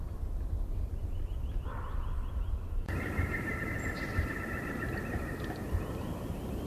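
Bird calls in quick chattering runs: a short burst about one and a half seconds in, then a longer stretch starting about three seconds in, over a steady low rumble.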